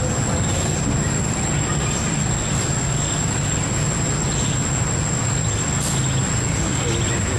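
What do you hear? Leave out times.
Insects calling.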